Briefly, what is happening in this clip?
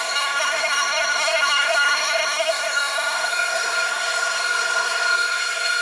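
Band saw running steadily, its blade cutting through a small firewood log to slice off thin discs.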